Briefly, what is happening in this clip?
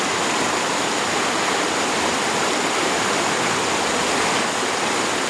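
A fast-flowing stream rushing over rocks: a steady, loud rush of water.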